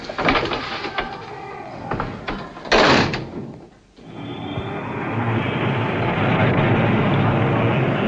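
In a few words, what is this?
traffic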